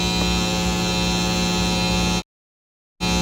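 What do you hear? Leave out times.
Tattoo machine running with a steady electric hum.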